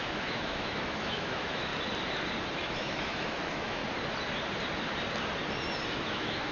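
Steady outdoor forest ambience: an even rushing hiss, with a few faint high bird chirps over it.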